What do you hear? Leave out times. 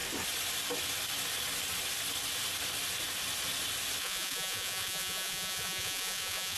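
Hanwoo striploin sizzling on an electric griddle.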